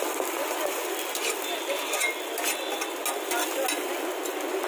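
A metal spatula scraping and tapping on a flat iron dosa griddle, making a handful of sharp clicks, the loudest about three and three and a half seconds in, over a steady sizzling hiss.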